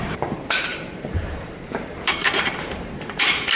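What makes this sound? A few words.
bicycle crank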